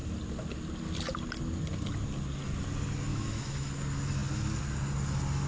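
Steady low engine drone that grows slowly louder, with a few light clicks about a second in.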